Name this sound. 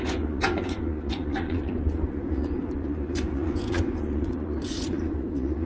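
clicking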